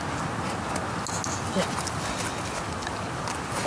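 A hand-held dog-training clicker clicking twice in quick succession, about a second in, marking the dog's correct response in clicker training.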